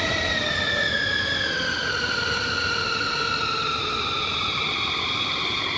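Electric pounded-yam maker running, its motor pounding boiled yam into dough. The steady high whine slowly drops in pitch.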